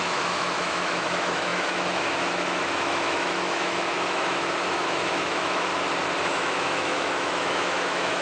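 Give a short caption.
Truck and farm tractor engines running steadily at low speed, heard from inside the truck's cab, as the tractor tows through deep mud. The hum is even.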